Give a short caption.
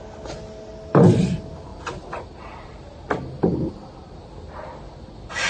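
Long metal bars being handled and laid down on a wooden pallet.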